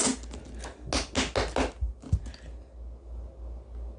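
A plastic lotion bottle held upside down is shaken and squeezed to get lotion out: five or so sharp taps and clacks in the first two seconds, then near quiet as the lotion pours.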